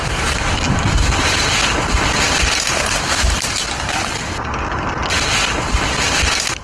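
Footsteps crunching and rustling through dry leaf litter and undergrowth, with sharp cracks here and there. The noise drops away suddenly near the end.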